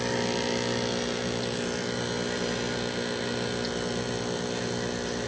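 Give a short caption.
Aquarium air pump humming steadily, a low electric buzz with many overtones.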